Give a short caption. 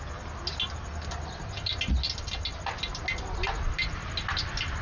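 Quick, light clicks and taps of chopsticks working a loose shredded filling on a plate and onto rounds of dough, over a steady low rumble.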